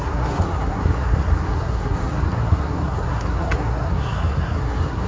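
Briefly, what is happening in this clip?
City traffic noise: a steady rumble of cars and engines.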